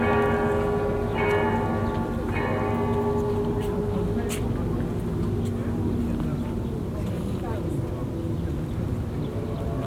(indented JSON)
{
  "title": "Lavrska St, Kyiv, Ukraina - the sound of bells",
  "date": "2017-08-13 16:42:00",
  "description": "the sound of bells-binaural recording",
  "latitude": "50.44",
  "longitude": "30.56",
  "altitude": "193",
  "timezone": "Europe/Kiev"
}